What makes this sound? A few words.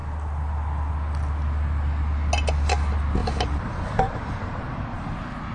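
pouring water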